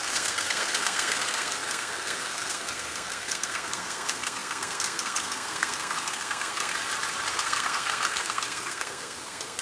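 N gauge model train running along the track: its small electric motor whirring, with rapid fine clicking from the wheels on the rails. It swells up at the start and fades away near the end as the train passes and moves off.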